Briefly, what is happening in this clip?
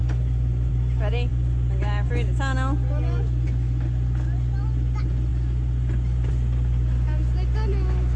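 Miniature railway train's engine running steadily, a loud low drone.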